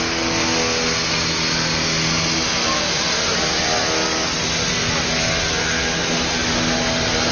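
Steady loud hiss of a busy exhibition hall, with a few low held tones underneath.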